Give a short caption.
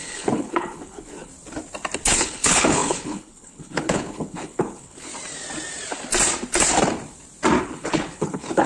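Brad nailer firing nails into pallet-wood boards in sharp single shots, irregularly spaced, amid the knocking and scraping of the wooden pieces being handled and set down on the bench.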